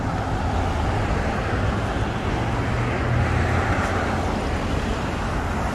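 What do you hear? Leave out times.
Street traffic: cars driving past on a town road, a steady rumble of engines and tyres.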